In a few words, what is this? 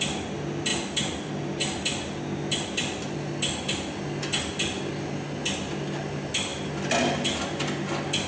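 tool taps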